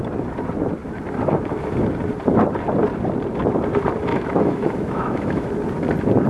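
Mountain bike being ridden fast down a rocky dirt trail: wind rushing over the camera microphone, with tyres crunching on loose gravel and the bike rattling and knocking over rocks.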